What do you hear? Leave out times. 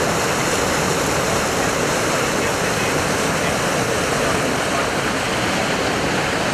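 Mountain stream rushing over rocks and small cascades: a steady, even rush of water.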